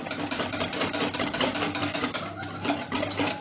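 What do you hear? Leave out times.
Wire balloon whisk beating a runny egg-and-flour batter in a glass bowl.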